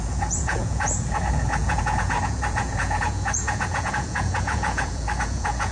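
An unidentified outdoor clicking noise: fast, irregular short clicks, several a second, with a few brief high rising chirps among them.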